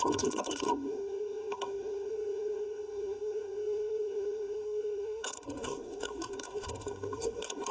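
Steel spanners clinking and ringing as they are handled over the mill's aluminium table, then several more clinks as they are fitted onto the spindle's collet nut for a tool change. A faint steady tone hums underneath.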